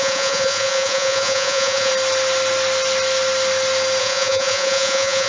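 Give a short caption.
Wall-mounted pet blow dryer running steadily, blowing air through its hose onto a wet dog's coat.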